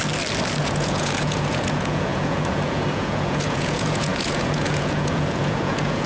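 Crisp bread of a falafel sandwich crackling as it is bitten and chewed, in a spell of crackle for about the first second and a half and another around four seconds in, over a steady low hum of city traffic.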